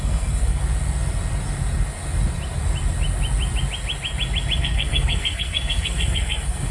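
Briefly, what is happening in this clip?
A steady low outdoor rumble, with a small bird's rapid trill of short, high notes that rises slightly in pitch.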